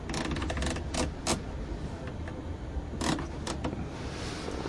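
Scattered sharp clicks and light clatter over a low, steady background hum, with a soft hiss from about four seconds in.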